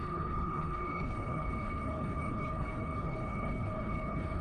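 Cockpit noise of a twin-turbine AW139 helicopter lifting off a platform helideck into a hover: a steady deep rumble with several steady high whines. About a second in there is a faint click and the pitch of the whines shifts.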